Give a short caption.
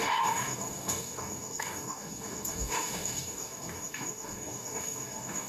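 A spoon scraping against a non-stick frying pan as cooked prawn fry is scooped out.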